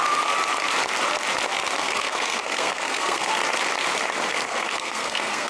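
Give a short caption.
Audience applauding steadily in a school gymnasium.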